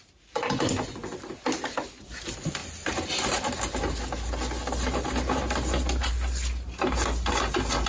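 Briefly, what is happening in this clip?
A screwdriver turning a screw in a motorcycle's body panel, with scraping and small metallic clicks and clinks.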